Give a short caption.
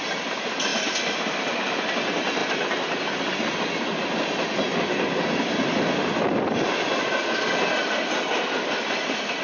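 Norfolk Southern freight train's cars rolling steadily past on the rails.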